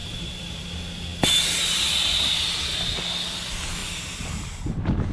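Air rushing out of a tyre through a rapid-connect valve as it is let down. A fainter hiss with a thin whistle jumps suddenly to a much louder rush of air about one and a half seconds in, then stops abruptly shortly before the end.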